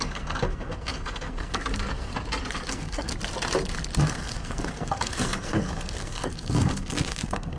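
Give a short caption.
Crinkling and rustling of the clear plastic bag around a candied apple as it is pulled out of a vending machine's pickup opening.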